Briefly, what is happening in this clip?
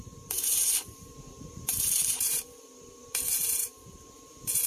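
Stick arc welder laying a series of short tack welds on sheet steel.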